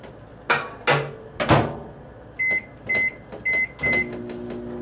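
Microwave oven being started: a few knocks, four short keypad beeps, then the oven switches on with a steady hum about four seconds in.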